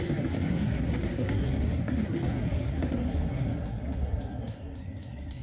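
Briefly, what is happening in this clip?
A train passing over a level crossing, its wheels running steadily and loudly on the rails.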